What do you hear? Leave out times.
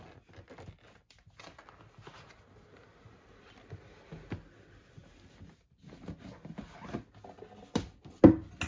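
Cardboard and polystyrene packaging being handled during an unboxing: the box scrapes and rustles.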